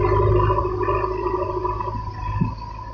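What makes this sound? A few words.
backhoe loader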